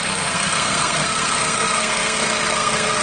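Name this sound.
forklift engine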